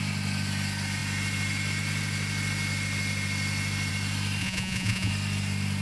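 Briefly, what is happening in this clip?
Mazdaspeed 6's turbocharged 2.3-litre four-cylinder idling steadily, with a faint high whine over it. It has just been started after its carbon-clogged EGR valve was cleaned out.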